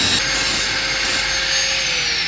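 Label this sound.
angle grinder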